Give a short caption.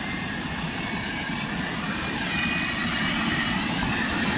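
Airbus H125 (AS350) helicopter starting up on the ground: the turbine's whine climbs steadily in pitch as the main rotor spools up from rest.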